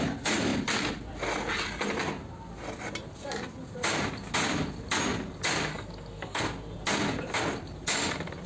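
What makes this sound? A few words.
hammer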